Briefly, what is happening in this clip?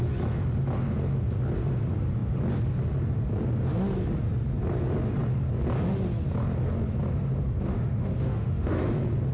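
Several motocross bikes idling together at a supercross starting gate, loud and close to the camera, with repeated throttle blips.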